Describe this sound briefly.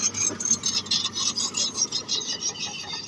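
Komatsu D155A crawler bulldozer at work: steel tracks squealing and grinding over rock and soil, with the diesel engine running underneath.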